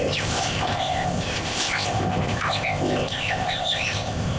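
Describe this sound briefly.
Birds calling: runs of short, repeated mid-pitched notes, with higher chirps over a steady low background noise.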